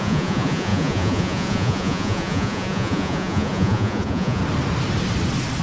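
A steady, loud rushing noise with no pitch or rhythm, spread across low and high sounds alike.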